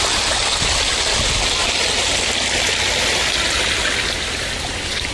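Steady rushing of flowing water, a stream running by.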